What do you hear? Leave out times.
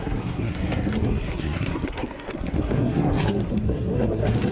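Heavy wind buffeting the microphone of a moving camera, with frequent short knocks and rattles mixed in.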